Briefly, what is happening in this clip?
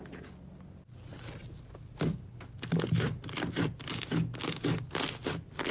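Hands squeezing and pulling apart thick fluffy slime, giving a dense run of crackling, tearing sounds.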